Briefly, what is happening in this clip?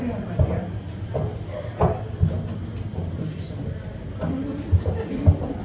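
Indistinct voices of people talking in a live venue, over a steady low hum, with a few sharp knocks.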